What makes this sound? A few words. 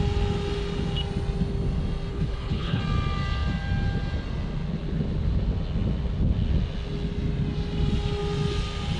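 RC helicopter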